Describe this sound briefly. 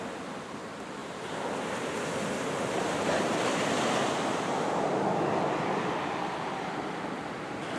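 Ocean surf.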